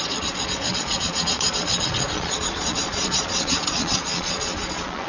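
Knife blade being stroked back and forth on a small Buck natural sharpening stone used with water: a steady rasping scrape in quick, even strokes that stops shortly before the end.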